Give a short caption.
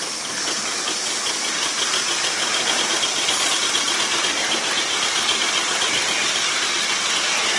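3½-inch gauge Heilan Lassie live-steam model locomotive, a Gresley A3 Pacific in miniature, running under steam: a steady hiss of steam and exhaust.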